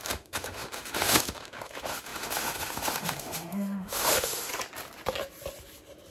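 Paper rustling and crinkling as a rolled poster is handled and unrolled, in irregular strokes with a sharper rustle about a second in.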